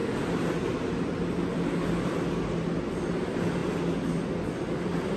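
Kawasaki R211A subway train pulling out along a station platform, a steady rumble of wheels on rail with a constant low hum.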